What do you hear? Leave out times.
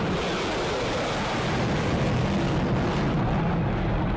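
F-16 fighter jet's engine roar during a flyby.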